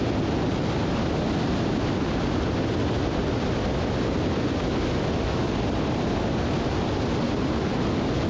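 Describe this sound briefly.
Cessna 152's four-cylinder Lycoming engine running steadily under a heavy, even rush of wind on a wing-mounted camera's microphone.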